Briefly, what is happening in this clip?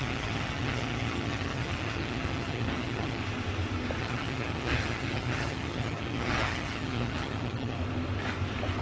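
Hot stock hitting the rice in a stainless-steel sauté pan, sizzling and bubbling.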